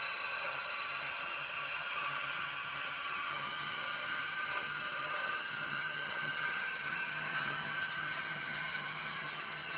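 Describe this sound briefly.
Model electric locomotive of a ZSSK class 381 running past with its train, giving a steady high whine made of several held tones that creep slowly upward in pitch, over a low rumble of the wheels on the track.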